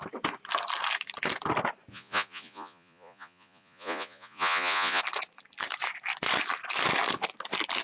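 Foil wrapper of a trading-card pack crinkling and tearing as it is ripped open by hand, in irregular crackly bursts with a short lull about two and a half seconds in.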